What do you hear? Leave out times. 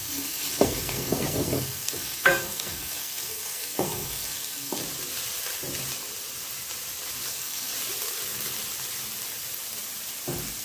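Chopped vegetables sizzling in olive oil in a kadhai, stirred with a wooden spatula that scrapes and taps irregularly against the pan.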